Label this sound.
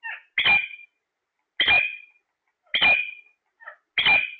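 parakeet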